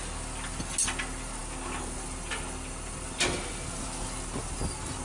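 Fishing boat's engine and deck machinery running with a steady low drone while the purse seine net is hauled aboard, with two sharp knocks, one about a second in and another past the middle.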